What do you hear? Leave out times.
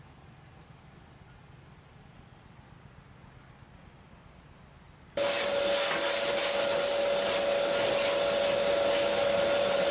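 Insects trilling in a steady high tone.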